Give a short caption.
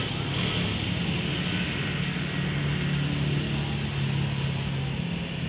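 Diesel engine of an Alsthom locomotive re-engined with an MTU unit, a steady low drone as the train approaches.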